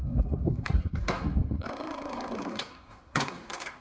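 Skateboard on hard urethane wheels rolling over concrete with a steady low rumble and a couple of sharp cracks, then the rumble stops. About three seconds in comes a sharp landing impact at the bottom of the stairs, followed by several clacks as the board comes down loose from the rider on the pavement.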